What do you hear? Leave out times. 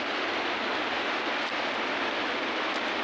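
Mountain river rushing over rocks below: a steady, even hiss of water, broken by a few light clicks.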